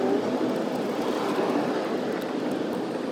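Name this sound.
hand handling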